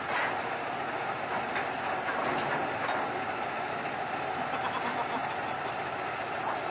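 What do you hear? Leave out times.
Semi truck's diesel engine idling steadily.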